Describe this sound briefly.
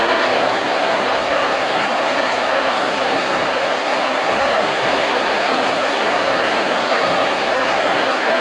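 Breaking surf on a sandy beach: a steady, even hiss of whitewater with no single crash standing out, growing slightly louder in the latter half.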